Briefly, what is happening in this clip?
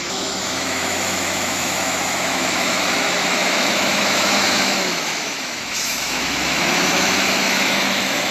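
Wheel loader's diesel engine working under load as it pushes and spreads soil with its bucket.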